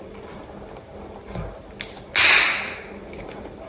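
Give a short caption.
Blue-and-gold macaw cracking a walnut shell with its beak.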